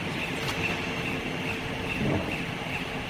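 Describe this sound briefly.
Vertical hydraulic cardboard baler's electric motor and hydraulic pump running steadily.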